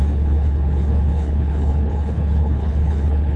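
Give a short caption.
Steady low rumble inside the driver's cab of an SRT high-speed train (KTX-Sancheon type) running on the line, with a faint steady hum of a few fixed tones over it.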